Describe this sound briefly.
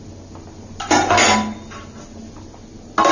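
Metal cookware clattering.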